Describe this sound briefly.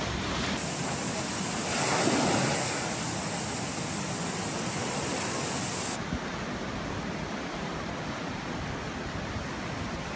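Muddy floodwater river rushing past in a steady roar, with wind buffeting the phone microphone.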